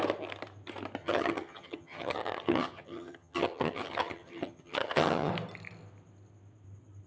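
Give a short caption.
Hands squeezing and rubbing latex balloons.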